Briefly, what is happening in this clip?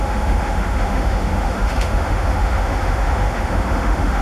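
ALCO WDM-3A diesel locomotive's 16-cylinder engine running under power as the train approaches, a steady low rumble.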